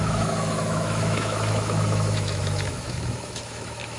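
Diesel engine of a JCB 3DX backhoe loader running steadily as it lifts a loaded bucket of small stone; its note drops and softens about three seconds in.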